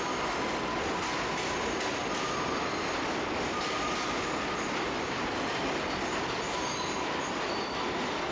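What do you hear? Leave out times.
New York City subway train running on the Flushing Line's elevated track: a steady, loud rumble of wheels on rail.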